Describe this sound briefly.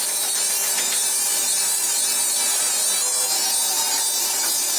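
Electric hair clippers buzzing steadily while cutting short hair on the back and sides of the head.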